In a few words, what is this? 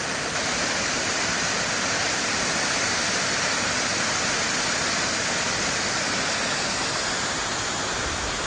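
waterfall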